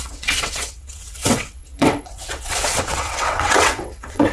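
Paper and cardboard packaging being handled: leaflets rustling, then a folded cardboard insert scraped and pulled out of a keyboard box. The sounds come as irregular rustles and sharp scrapes, the loudest about two seconds in and just before four seconds.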